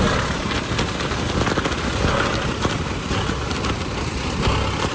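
Kubota M6040SU tractor's four-cylinder diesel engine running steadily under load as it pushes soil with its front dozer blade.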